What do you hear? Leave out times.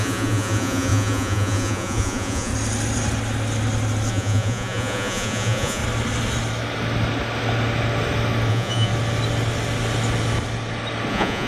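Diesel engine of heavy tracked earthmoving machinery running steadily under load, a continuous low drone with no pauses.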